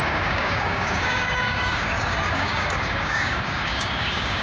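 Diesel-hauled express passenger train running away along the track, its rumble slowly fading as it recedes.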